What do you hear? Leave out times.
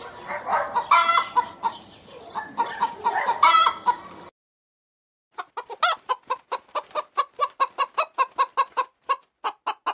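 Chickens clucking in quick repeated notes.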